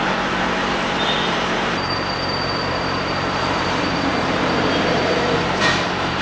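Steady low hum over a bed of background noise. Its character changes a little under two seconds in, and there is one sharp click near the end.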